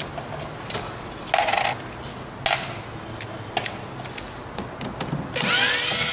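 Panasonic cordless drill/driver with a T20 Torx bit running for just under a second near the end, backing out a screw holding the door mirror. Before it, a few sharp clicks and knocks.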